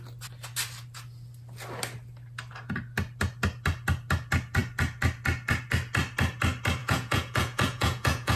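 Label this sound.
hammer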